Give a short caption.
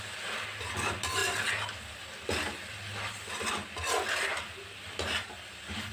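A perforated metal spoon stirring and scraping pieces of mutton intestine around a metal kadai while the spice powder fries and sizzles in the oil, with a few sharp knocks of the spoon against the pan.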